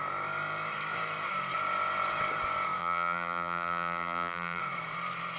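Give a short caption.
Sodi RX250 rental go-kart engine at full race pace, heard from on board; its pitch falls and climbs again several times as the kart slows and accelerates again.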